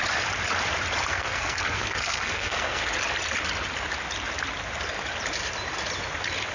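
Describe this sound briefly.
Shallow river running steadily over gravel, with scattered small splashes and clicks on top.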